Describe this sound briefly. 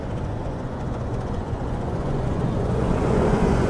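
City street traffic.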